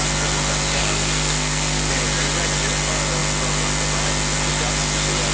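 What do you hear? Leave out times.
Steady electrical hum with constant hiss, unchanging throughout, with only faint indistinct sound beneath it.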